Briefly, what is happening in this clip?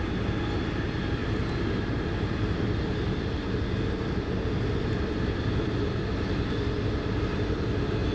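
Passenger train coaches rolling past on the track: a steady rumble of wheels on rail.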